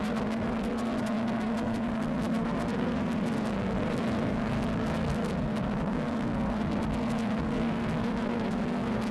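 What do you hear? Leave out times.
Loud, steady running of a Suzuki DL650 V-Strom's 645 cc V-twin engine on an off-road trail, its note holding fairly constant, with many small clicks and knocks over it.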